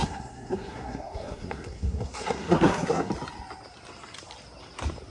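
Irregular knocks and creaks of a pole ladder propped against a tree as someone climbs it, with the loudest knocking about two and a half seconds in.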